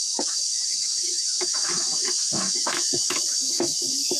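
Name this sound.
insects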